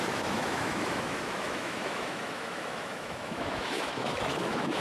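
Surf washing up a rocky shoreline, a steady rushing wash that grows louder about four seconds in, with a few short knocks.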